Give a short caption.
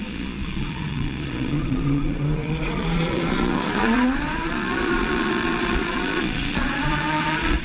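BMW E30's S50B32 3.2-litre straight-six engine under hard driving, revving up and dropping back over and over as the car accelerates, brakes and turns through a cone course.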